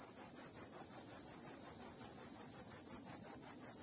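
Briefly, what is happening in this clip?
Cicadas droning in the trees.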